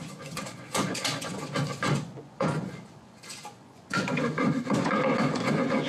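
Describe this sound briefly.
Sanding block rubbed by hand along a bandsawn 2x board to smooth the rough saw marks.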